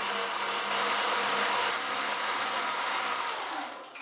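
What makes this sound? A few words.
stand mixer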